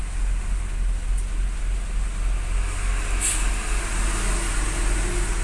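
Steady low rumble of a vehicle's engine and road noise heard from inside the cab while creeping in traffic, with a short hiss about three and a half seconds in.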